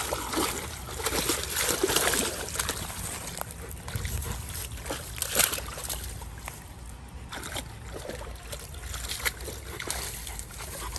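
A dog wading through shallow pond water, the water sloshing and splashing around its legs in uneven bursts as it moves toward the bank and climbs out.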